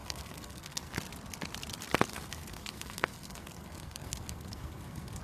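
Light rain falling on a lake and woodland, drops ticking irregularly, with a couple of louder drops a little past one and a half seconds in, over a low steady background rumble.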